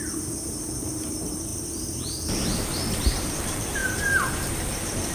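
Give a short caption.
Birds chirping, short repeated calls over a steady hiss.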